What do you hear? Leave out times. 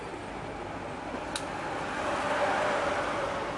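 Passenger train coaches rolling past close by, a steady rumble with a few sharp clacks of wheels over rail joints.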